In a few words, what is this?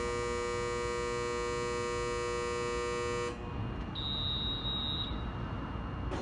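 buzzer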